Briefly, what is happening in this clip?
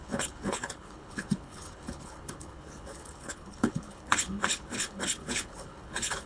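Chef's knife slicing raw beef into thin strips on a wooden cutting board; each stroke is a short scrape ending in a tap on the board.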